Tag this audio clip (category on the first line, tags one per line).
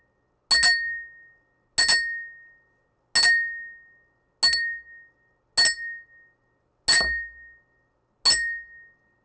Sound effects > Objects / House appliances
Blue-brand
Blue-Snowball
ding
double
toast